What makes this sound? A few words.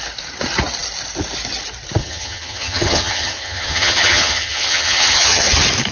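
dry stalks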